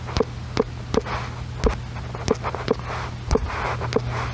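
About eight sharp taps, a little under half a second apart and unevenly spaced, as a password is typed on a smartphone's on-screen keyboard.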